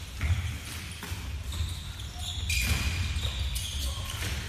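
Floorball play on a wooden gym floor: shoes thudding and squeaking, and plastic sticks and ball clacking in scattered knocks, all echoing in the hall.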